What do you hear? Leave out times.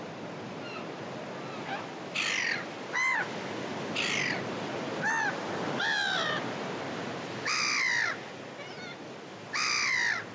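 Birds calling.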